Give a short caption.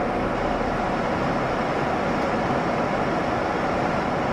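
Steady wind rush and electric motor and propeller noise heard from on board a Volantex Ranger G2 RC plane in steady flight.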